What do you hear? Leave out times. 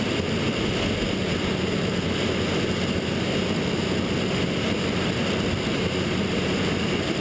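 Combine harvester picking standing corn at close range: a loud, steady machinery noise with a constant low hum under it.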